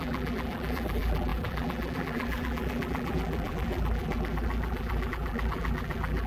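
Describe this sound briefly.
John Deere 450 crawler's engine running steadily at idle while its backhoe hydraulics are tested for leaks after new hoses were fitted.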